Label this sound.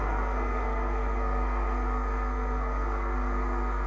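hum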